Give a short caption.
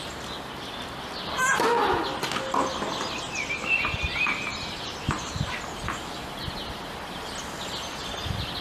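Tennis rally on an outdoor hard court: sharp racket strikes and ball bounces at irregular intervals.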